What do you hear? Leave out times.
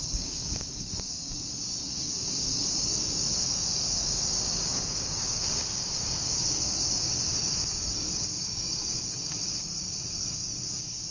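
Dense chorus of cicadas shrilling, a steady high hiss without pauses.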